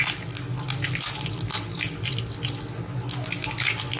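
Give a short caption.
Egg-coated chicken-potato donut deep-frying in hot oil in a wok: the oil sizzles with irregular sharp crackles and pops, over a low steady hum.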